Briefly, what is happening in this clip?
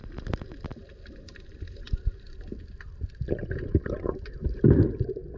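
Underwater sound from a spearfishing dive: muffled water movement and gurgling.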